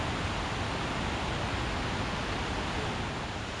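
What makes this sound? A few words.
waterfall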